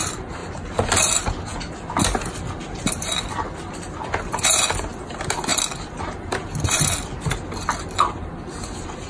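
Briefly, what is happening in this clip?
Schnauzer eating dry kibble from a metal bowl: irregular clinks and rattles of kibble and teeth against the bowl.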